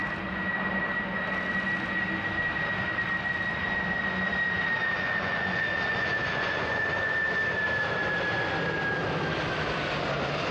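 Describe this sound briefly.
Boeing 747-400's four GE CF6-80C2 turbofans on final approach for landing: a steady high whine over a broad rushing jet noise that grows louder as the airliner nears.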